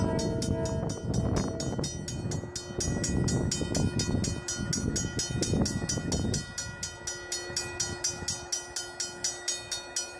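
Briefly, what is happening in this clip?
Multi-note air horn of an approaching Metro-North train led by a Shoreliner cab car.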